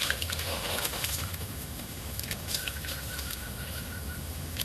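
Hands groping through shallow muddy pond water, with small sloshes and splashes. A little under three seconds in comes a quick run of about ten short, high, evenly spaced notes.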